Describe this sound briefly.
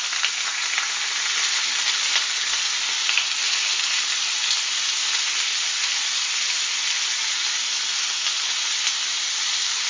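Chicken pieces frying in hot oil in a skillet: a steady sizzle with scattered crackles and pops.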